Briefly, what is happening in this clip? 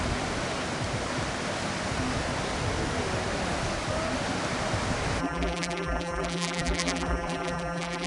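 Whitewater rapids rushing steadily over rocks on a slalom course.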